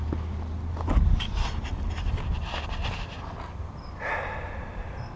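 Footsteps on pavement and handling noise from a handheld camera: a low rumble at first, a cluster of knocks and scuffs about a second in, and a short rustle a little after the middle.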